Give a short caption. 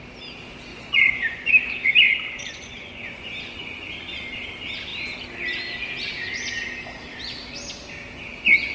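Small birds chirping and twittering throughout.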